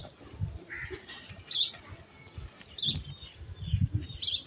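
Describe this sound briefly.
Dry, gritty sand-cement lumps crushed and crumbled by hand, crunching and trickling apart, with soft thumps as chunks are handled.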